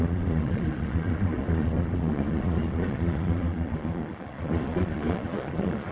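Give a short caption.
Freight train of loaded tank cars rolling past, steel wheels running steadily on the rails.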